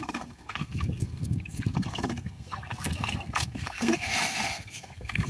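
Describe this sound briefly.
Gill net hauled by hand over the side of a small outrigger boat: water trickling and sloshing off the net, with scattered light knocks of floats and line against the hull, over a low rumble.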